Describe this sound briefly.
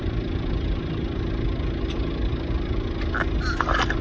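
Steady low background rumble with a faint steady hum.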